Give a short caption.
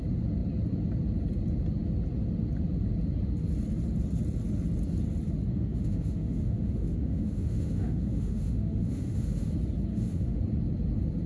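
Steady low rumble of engine and airflow noise heard inside the cabin of an Airbus A320 descending on approach, with a faint steady tone under it.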